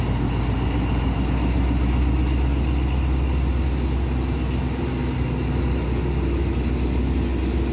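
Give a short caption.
Diesel-hauled passenger train pulling out: a steady low engine drone under the noise of the coaches rolling past on the rails.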